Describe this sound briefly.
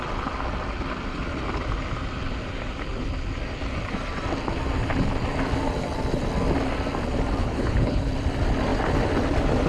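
Yeti SB165 mountain bike descending a rocky dirt trail: steady tyre rumble over gravel.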